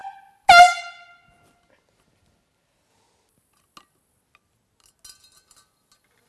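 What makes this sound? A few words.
air horn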